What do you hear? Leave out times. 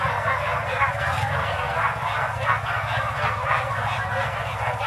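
Many sled dogs yelping and barking together in a dense, unbroken chorus of high, overlapping calls, the eager noise of harnessed dog teams waiting to start a race.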